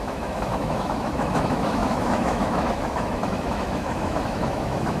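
Freight train cars rolling past over the rails: a steady rumble of wheels and running gear.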